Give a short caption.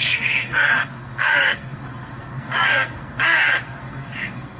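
Crow cawing.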